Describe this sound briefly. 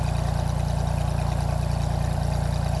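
Single-engine Cessna's piston engine and propeller heard from inside the cabin, running at low power.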